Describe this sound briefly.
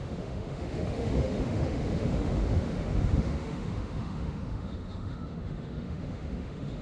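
Surf washing onto a sandy beach, with wind buffeting the microphone, the rush swelling and easing.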